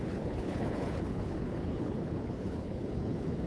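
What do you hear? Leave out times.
Steady rushing noise, even in level throughout.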